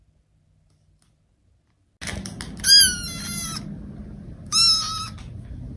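Tuxedo kitten meowing twice: a loud, high-pitched meow about three seconds in that sags slightly in pitch, then a shorter one about two seconds later. A low steady rumble lies underneath.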